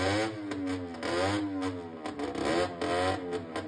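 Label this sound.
motorcycle engine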